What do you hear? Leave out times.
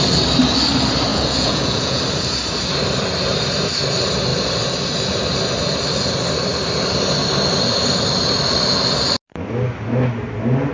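Portable gas cartridge burner hissing steadily under a stainless camp pot of boiling water.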